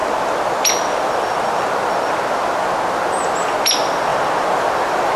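Hairy woodpecker giving two sharp, high single calls about three seconds apart, over a steady background hiss.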